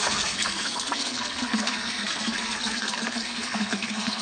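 Water running steadily from a stone village fountain's pipe spout, splashing into the basin and over cupped hands held under the flow.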